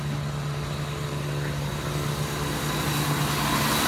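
Southern Class 171 Turbostar diesel multiple unit passing close by: a steady low diesel engine drone, with wheel and rail noise swelling near the end as the train draws alongside.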